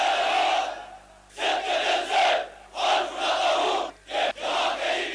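A large body of troops shouting in unison, in short loud bursts about a second long, repeated roughly every second and a half.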